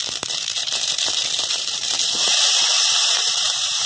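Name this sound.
frying oil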